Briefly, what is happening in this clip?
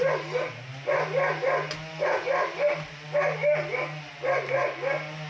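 A dog yapping in quick runs of short, high barks, three to five at a time with brief pauses between runs.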